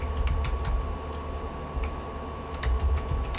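Computer keyboard keys clicking irregularly as a password is typed, a few keystrokes near the start, a pause, then a quicker run near the end. Underneath is a steady low hum.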